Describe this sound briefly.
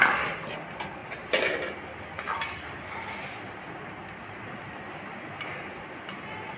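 Steel dishes knocking on a tiled floor.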